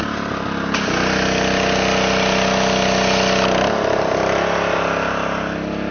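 Pressure washer's Honda 5.5 hp engine running while the wand blasts water onto concrete with a steady hiss. There is a click about a second in, and the engine note shifts. The spray hiss stops a little under four seconds in, and the engine note changes again as the load comes off the pump.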